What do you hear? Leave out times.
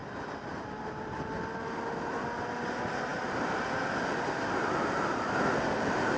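Wind rushing over the microphone of a motorcycle at motorway speed.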